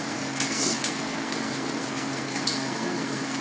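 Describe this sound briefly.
Telehandler's diesel engine running steadily.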